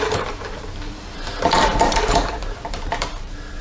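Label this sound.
motorcycle fork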